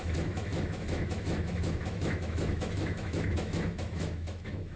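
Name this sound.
washing machine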